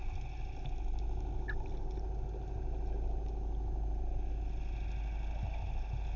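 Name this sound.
boat engine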